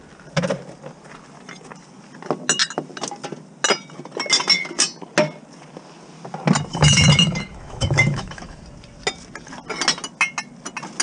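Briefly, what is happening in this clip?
Empty glass bottles clinking and knocking together as they are handled and dropped into a plastic bin.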